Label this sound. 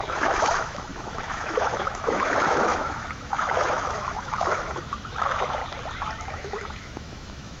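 water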